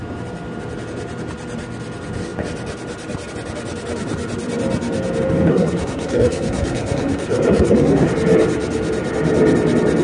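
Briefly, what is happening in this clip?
Colored pencil shading on paper.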